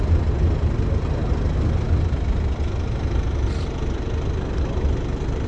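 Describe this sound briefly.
Street traffic.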